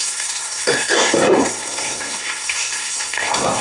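Fish fingers frying in oil in a pan, a steady sizzle. A short, louder clatter with a ringing tone stands out about a second in.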